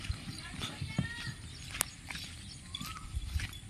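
A young water buffalo bull scuffing and stamping on dry, stubbly ground as it drops to its knees and pushes its head into the soil. The knocks are scattered and irregular, with a sharper click about halfway through.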